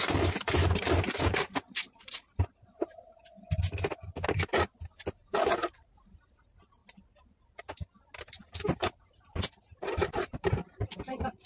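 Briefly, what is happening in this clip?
Hands scraping and tapping on a freshly cast cement vase and its mold.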